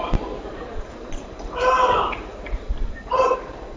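Two short voice calls ring out in a large sports hall, about two seconds in and again about a second and a half later, over steady hall background noise. A single short knock sounds just after the start.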